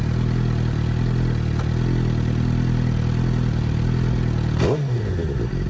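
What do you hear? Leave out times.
A 2019 Suzuki GSX-R 750's inline-four engine, breathing through an M4 full exhaust system with the catalytic converter deleted, running steadily.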